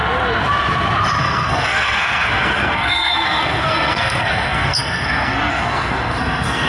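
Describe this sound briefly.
Volleyball match sounds in a large gym: the ball being hit and bouncing, with players' voices calling out, all echoing in the hall.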